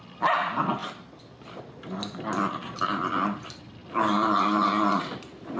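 Bichon Frise growling and giving short barks in several bursts while it rubs itself frantically against sofa cushions. This is the play-growling of a dog in a frenzy after getting wet.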